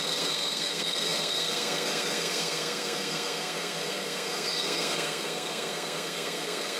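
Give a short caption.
Metal lathe running, its insert tool cutting a ball end on a spinning bar over a steady motor and drive hum. The cutting hiss swells and fades several times as the tool is swung round the ball.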